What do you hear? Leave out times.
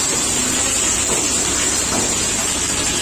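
Sliced onions and green chillies sizzling steadily in hot oil in a frying pan, stirred with a wooden spoon.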